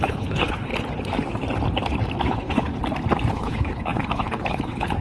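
Several dogs lapping water from a plastic bucket together: a quick, irregular run of small wet laps and splashes.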